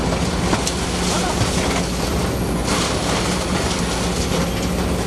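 Hydraulic excavator's diesel engine running steadily under load as its bucket pushes down a brick wall, with a few short bursts of falling brick and debris.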